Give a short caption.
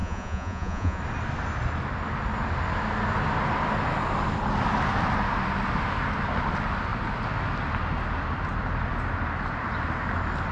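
Street traffic: vehicles passing along a busy avenue.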